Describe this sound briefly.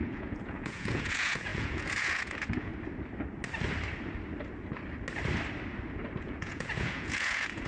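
Fireworks display.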